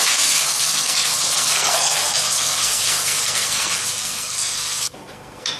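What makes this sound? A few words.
shower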